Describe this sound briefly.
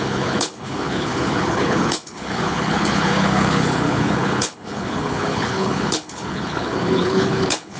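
Hammer blows on a long-handled tool set against a red-hot steel car axle on the anvil.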